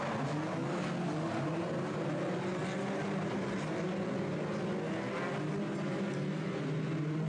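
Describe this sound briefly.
A pack of BriSCA F2 stock cars racing on the oval, several engines running hard at once, their pitches rising and falling as they accelerate and lift off, just after the green-flag restart.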